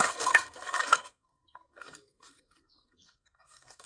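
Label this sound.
slate pencils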